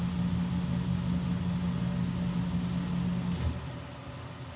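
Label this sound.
appliance hum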